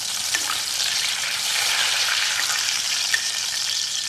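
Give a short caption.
Whole spices, green chillies and a bay leaf sizzling and crackling in hot oil in a steel kadhai while a steel spoon stirs them.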